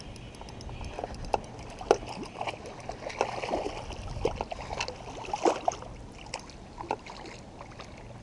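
A lure is buzzed across the water surface on a quickly cranked spinning reel, with an uneven run of short splashes and gurgles and a low rumble of handling noise.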